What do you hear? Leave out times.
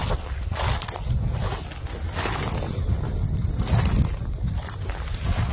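Footsteps through dry field stubble, with wind rumbling on the microphone.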